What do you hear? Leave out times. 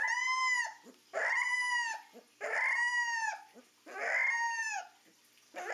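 Siberian Husky puppy howling: a few short yelping calls.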